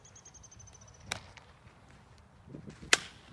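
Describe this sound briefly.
Four sharp cracks of a bat hitting balls for fielding practice.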